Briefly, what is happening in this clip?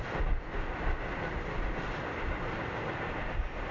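Keio 7000 series field-chopper electric train heard from inside the car while running: steady wheel-on-rail rumble with a few rail-joint clicks at uneven intervals.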